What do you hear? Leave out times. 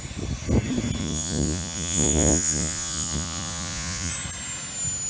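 Radio-controlled model airplane making a low pass, its high engine whine slowly falling in pitch as it goes by and moves away, over an uneven low rumble.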